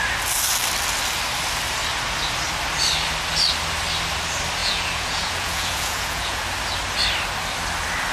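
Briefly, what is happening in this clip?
Birds chirping in short, scattered high calls over a steady outdoor hiss and a low, even hum.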